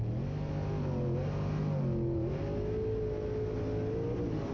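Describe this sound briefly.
Formula Offroad unlimited-class buggy's engine, heard from the cockpit, revving hard with its pitch climbing and falling as the throttle is worked.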